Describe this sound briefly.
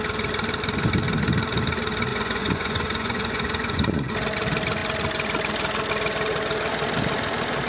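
Massey Ferguson 240 tractor's three-cylinder diesel engine running steadily while it drives a water pump draining floodwater from a field.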